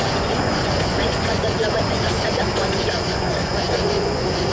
W Arthur Hart St, Fayetteville, AR, USA - Late-night FM and Open Window (WLD2018)
A brief survey of the FM band with the bedroom window open in Fayetteville, Arkansas. Also traffic from Highway 71/Interstate 49, about 200 feet away, and cicadas. For World Listening Day 2018. Recorded via Olympus LS-10 with built-in stereo mics.